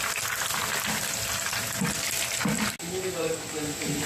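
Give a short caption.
Chicken pieces deep-frying in hot oil: a steady crackling sizzle with frequent small pops and a few short knocks.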